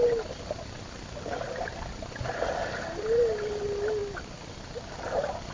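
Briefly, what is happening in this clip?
Pool water heard through a submerged camera.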